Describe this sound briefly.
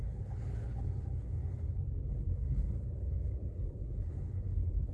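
Car being driven: a steady low rumble of engine and road noise, with a few brief louder bumps.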